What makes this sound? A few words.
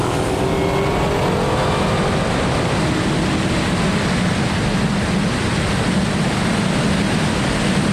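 car engine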